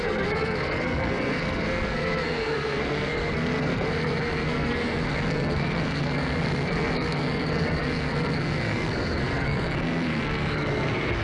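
Syma X5C quadcopter's four brushed motors and propellers whining in flight, heard close up through its own onboard camera, the pitch wavering up and down as the throttle and attitude change.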